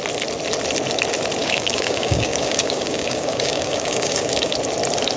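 Burgers sizzling in a Trangia non-stick frying pan: a steady frying hiss with many small crackles and a soft knock about two seconds in.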